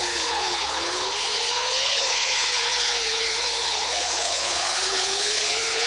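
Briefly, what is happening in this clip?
Several racing cars' engines running hard together, their pitches rising and falling as they rev and shift through the gears.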